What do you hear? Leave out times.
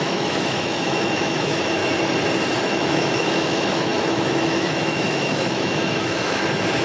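Jet airliner engines running steadily, a constant whine over a broad rushing noise, with no rise or fall in pitch.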